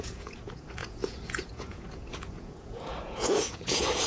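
A person chewing a mouthful of fried rice with lettuce, with faint, irregular wet clicks of chewing. Near the end there is a louder noisy burst with a brief murmur.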